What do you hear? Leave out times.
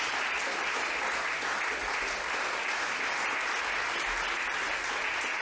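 Concert hall audience applauding.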